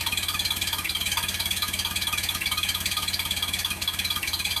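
1931 Ford Model A's four-cylinder flathead engine idling with a steady, even exhaust note, running smoothly on freshly replaced points, condenser and distributor wire.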